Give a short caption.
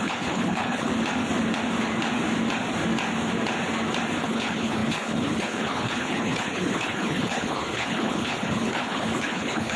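Automatic roll-fed paper bag making machine running.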